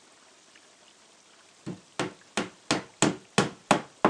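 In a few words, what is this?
hammer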